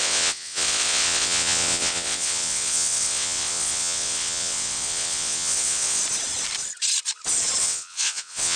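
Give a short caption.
Welding arc crackling and hissing steadily as caster plates are welded to a steel tube frame. It stops and restarts a few times.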